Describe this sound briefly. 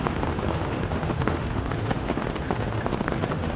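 Heavy rain in a steady downpour, countless drops hitting flood water and the ground close by.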